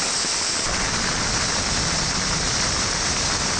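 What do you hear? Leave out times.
Rain.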